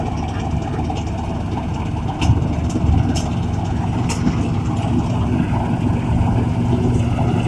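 Vishal 435 self-propelled combine harvester running steadily while cutting standing wheat, a continuous engine and machinery drone, with a few brief sharp ticks in the middle. It grows slightly louder toward the end as the machine comes closer.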